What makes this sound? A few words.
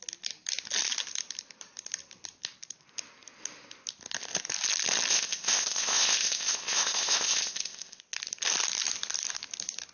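plastic bag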